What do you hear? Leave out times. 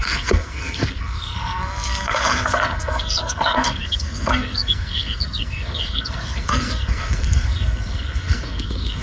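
Meat cleaver chopping through a goat's rib rack on a wooden stump block.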